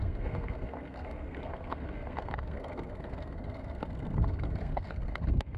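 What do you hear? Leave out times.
A bicycle rolls along a tarmac lane: wind rumbles on the handlebar-mounted action camera's microphone over tyre noise, with scattered rattling clicks from the bike.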